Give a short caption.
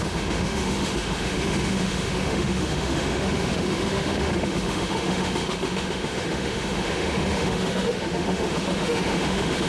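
Loaded covered hopper cars of a freight grain train rolling past, their steel wheels running on the rails in a steady, continuous rolling noise.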